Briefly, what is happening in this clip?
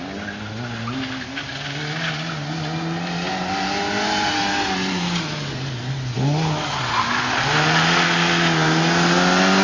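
Fiat Cinquecento rally car's engine revving hard, its pitch rising and falling over and over as the driver accelerates and lifts between tight turns.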